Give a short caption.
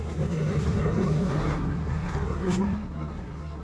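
Clear plastic wrap crinkling and crackling in short bursts as gloved hands peel it away from the rooted moss ball of a rubber plant air layer.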